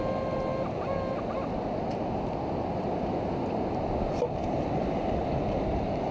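Surf washing at the water's edge with wind on the microphone, a steady rushing noise. A faint steady tone sounds for about a second and a half near the start, and a single sharp click comes about four seconds in.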